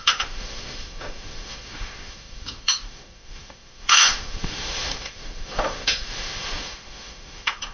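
Noritake Armand china teacups clinking against each other and a wire cup rack as they are set in and nested one by one, with soft rubbing between the clinks. The loudest clink comes about three and a half seconds in, and a short run of clinks comes near the end.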